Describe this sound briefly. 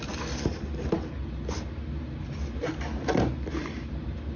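Fingernails tapping quickly on a cardboard product box in short runs of crisp clicks.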